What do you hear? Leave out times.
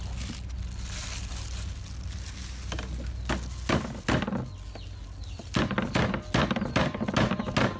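Kitchen knife chopping green onions on a wooden cutting board.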